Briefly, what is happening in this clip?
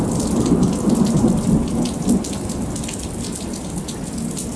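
Thunder rolling in a long low rumble that slowly fades.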